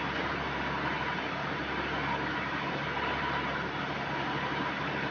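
Tractor-mounted borewell drilling rig running steadily and loudly, with water gushing out of the borehole around the drill casing.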